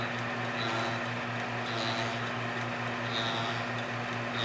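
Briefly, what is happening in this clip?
Belt-driven fly cutter on a rose engine ornamental lathe spinning with a steady motor hum while it cuts flutes into ash.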